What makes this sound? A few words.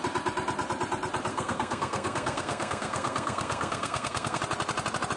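power tiller engine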